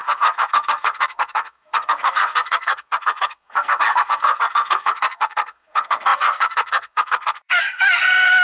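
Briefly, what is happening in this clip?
Domestic chickens clucking in rapid runs of notes.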